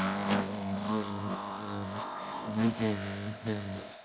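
A man's long, low moan that wavers up and down in pitch with only brief breaks, stopping about three and a half seconds in. A faint steady hum remains after it.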